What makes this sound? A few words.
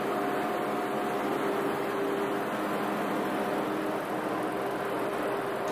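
diesel train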